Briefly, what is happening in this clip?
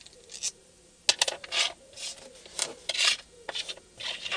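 Small steel bracket fittings (a bolt, washers and nuts) clinking and rubbing as they are unscrewed by hand and set down on the floor, a string of irregular short clinks.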